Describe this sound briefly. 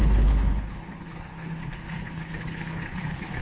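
Mitsubishi L300 pickup driving, first as a loud low rumble of engine and rough road heard inside the cab.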